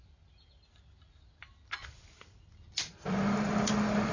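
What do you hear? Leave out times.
Wire-feed (MIG) welder joining a thin sheet-metal patch panel to a car's rear quarter.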